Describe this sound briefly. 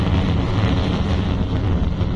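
Kuaizhou-1A small solid-fuel rocket firing at liftoff.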